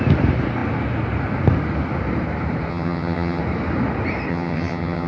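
Wind buffeting the microphone: a steady rumbling hiss, with a sharp knock about one and a half seconds in and a few faint clicks near the end.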